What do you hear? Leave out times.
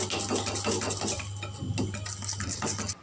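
Hands kneading parotha dough in a glass bowl: dense rubbing with small clicks against the glass, over a low steady hum.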